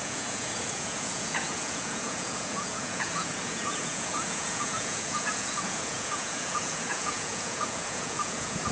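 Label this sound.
waterfowl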